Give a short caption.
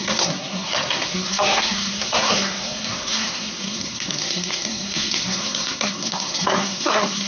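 Rice and chorizo frying in hot oil in an aluminium pot, a steady sizzle as the rice browns before any liquid goes in. A metal spoon scrapes and knocks against the pot many times as it is stirred.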